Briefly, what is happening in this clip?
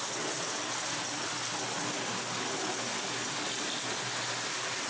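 Prewar Lionel tinplate trains, a 262 steam locomotive and a 254 electric-outline passenger set, running on three-rail track: a steady mechanical rattle of wheels on the rails and of the locomotives' motors and gears.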